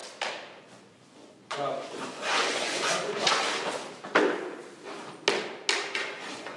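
Hockey stick and puck knocks and goalie pads slapping down on the rink surface. There are several sudden hits, and a longer scraping stretch in the middle as the goalie slides and drops into a butterfly.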